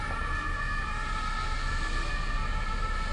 soundmap: cologne/ nrw
grossbaustelle chlodwigplatz nachmittags
project: social ambiences/ listen to the people - in & outdoor nearfield recordings